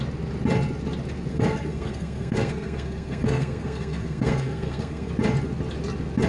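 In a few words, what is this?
pile driver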